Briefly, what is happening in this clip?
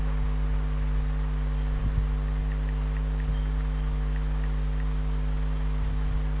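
Steady electrical hum from the recording setup, made of several fixed low tones.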